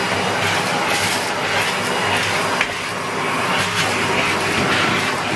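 Numatic Henry cylinder vacuum cleaner running steadily, sucking through its hose and wand over carpet, with a sharp knock about halfway through and another near the end.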